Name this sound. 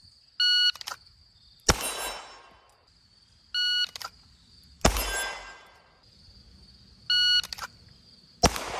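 pistol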